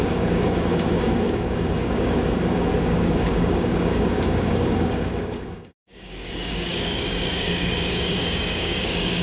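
Electric hair clippers running steadily as they cut short hair, with faint clicks. The sound drops out completely for a moment about five and a half seconds in, then the steady buzz resumes.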